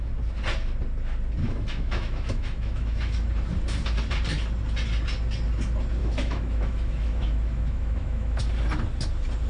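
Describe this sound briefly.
Bus driving along: a steady heavy low rumble of engine and road noise.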